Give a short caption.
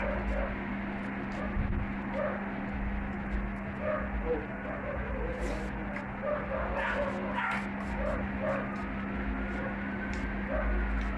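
Close-up eating sounds: wet chewing and smacking of a mouthful of dumpling and salt mackerel rundown, with a fork scraping and clicking on a plate, as many short sharp clicks. A few brief hums and whine-like mouth sounds come in, and a steady low hum runs underneath.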